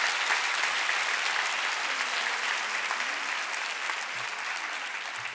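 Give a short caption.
Theatre audience applauding.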